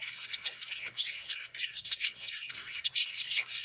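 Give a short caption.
A colony of budgerigars chattering continuously, a dense mix of warbling and many short high chirps and squawks from many birds at once.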